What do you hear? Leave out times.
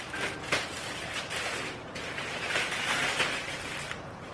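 Plastic poly mailer bag crinkling and tearing as it is pulled open by hand, a dense crackling rustle with many sharp crackles.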